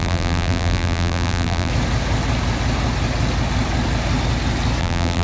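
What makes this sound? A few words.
vehicle engine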